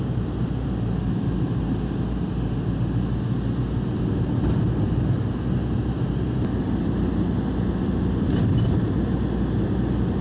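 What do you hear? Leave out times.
Road and engine noise inside a moving van's cabin: a steady low rumble.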